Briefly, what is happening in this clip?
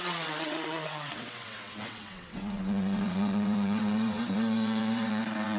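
Dirt bike engine running under throttle as it is ridden.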